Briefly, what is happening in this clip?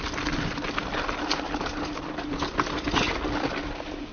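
Mountain bike ridden over a bumpy dirt trail: steady tyre and drivetrain noise with the bike rattling and frequent small clicks and knocks from bumps.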